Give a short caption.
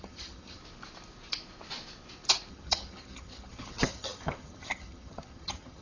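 A seven-month-old baby eating pasta casserole with her fingers: a string of short wet smacks, squishes and clicks from her mouth and sticky hand.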